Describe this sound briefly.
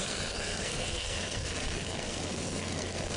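Walleye fillets sizzling in hot oil in a nonstick frying pan on a canister gas camp stove.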